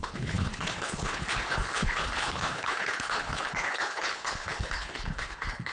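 Audience applauding, many people clapping at once; it starts at once and thins out near the end.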